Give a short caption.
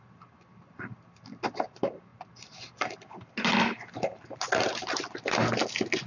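Hockey card box and its wrapping being opened by hand.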